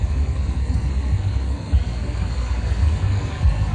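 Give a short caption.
BMW 316i's 1.6-litre turbocharged four-cylinder engine idling steadily.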